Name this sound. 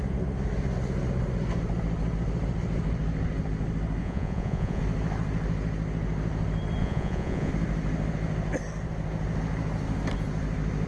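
motorcycle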